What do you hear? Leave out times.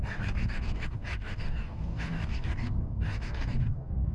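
Scratchy rubbing and rustling close to the microphone, in rapid irregular strokes with a few short pauses, over a steady low hum.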